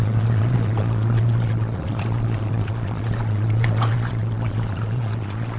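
Small waves lapping and trickling against a rocky shoreline over a steady low hum, the whole slowly fading toward the end.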